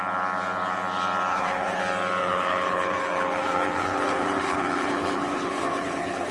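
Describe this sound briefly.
Hirth 520 cc twin-cylinder boxer engine of a giant-scale RC Bücker Jungmeister biplane, turning a large propeller, heard in flight.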